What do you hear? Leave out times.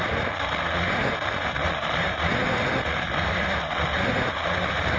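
Onboard sound of an HPI WR8 Flux 1/8-scale brushless electric RC rally car driven at speed: a steady hiss of running gear and tyres, with a whine that rises and falls as the car speeds up and slows.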